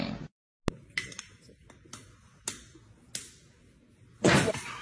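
A loud, low snore that stops abruptly about half a second in. Then a few sharp clicks and taps, spaced out, and a loud sudden burst of noise near the end.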